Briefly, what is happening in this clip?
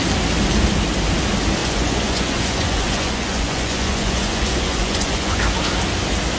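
Steady rain falling during a thunderstorm, with thunder rumbling low.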